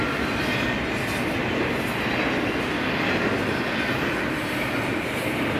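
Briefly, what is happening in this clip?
Double-stack intermodal freight train's loaded well cars rolling past: the steady noise of steel wheels running on rail, with faint occasional clicks.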